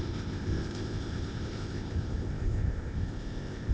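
Steady wind noise rumbling and buffeting on the microphone, with a brief bump just before the end.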